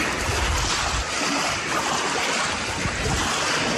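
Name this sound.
lake waves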